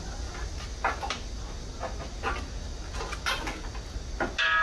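Hand tools working on metal during bolt tightening: scattered light clicks and taps. About four and a half seconds in comes a sharp metallic clink that rings on briefly.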